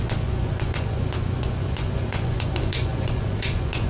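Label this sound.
clicks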